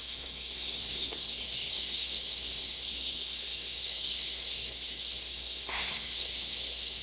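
Static hiss from a software-defined radio receiver tuned across the 27 MHz CB band, with no station coming through, and a brief swell about six seconds in.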